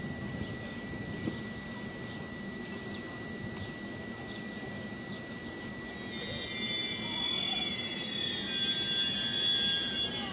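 Intercity train's coach wheels squealing as the train starts moving slowly out of the station: several high, wavering squeals set in about two-thirds of the way through and grow louder. A steady high whine sounds underneath before the squealing.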